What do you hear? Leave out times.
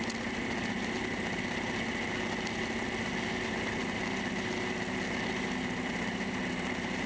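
Vintage tractor engine running steadily while towing a loader wagon through grass, with a steady high whine over the engine note.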